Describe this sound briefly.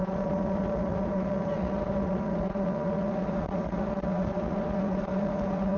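Motorboat engine running steadily at one pitch while under way, with wind buffeting the microphone.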